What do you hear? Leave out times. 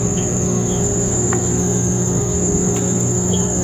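Insects trilling steadily in one unbroken high tone, with short bird chirps scattered through it and a low steady hum underneath.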